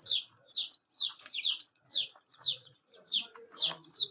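Ducklings and chicks peeping: a steady stream of short, high calls that slide downward in pitch, about three a second, some overlapping from several birds.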